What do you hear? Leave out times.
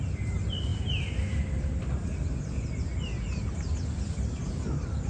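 Evening outdoor ambience.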